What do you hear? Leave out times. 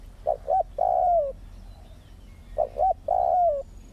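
Spotted dove cooing.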